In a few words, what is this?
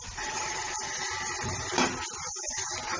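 cooking pan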